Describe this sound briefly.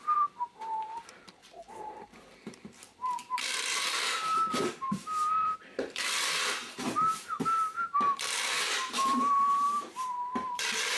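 A person whistling a tune: one clear note stepping up and down.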